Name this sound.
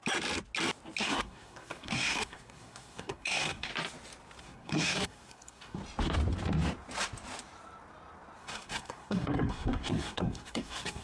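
cordless drill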